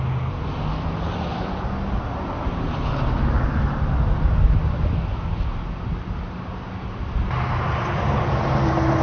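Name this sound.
truck engine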